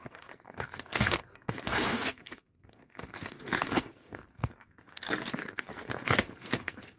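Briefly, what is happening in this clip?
Gift wrapping paper being torn off by hand and crumpled, in repeated rips and rustles, some short and some drawn out.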